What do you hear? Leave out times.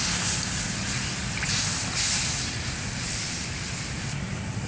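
Wooden spoon stirring a flour-and-fat roux in a hot steel pan over campfire coals.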